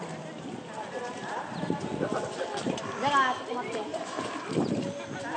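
Indistinct chatter of zoo visitors, with a higher-pitched voice calling out about three seconds in.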